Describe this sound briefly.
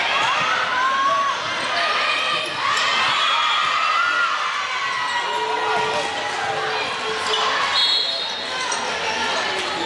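Indoor volleyball rally: the ball being hit with sharp smacks, shoes squeaking on the court floor, and players and spectators calling out, all echoing in a large gym.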